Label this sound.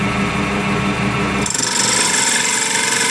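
wood lathe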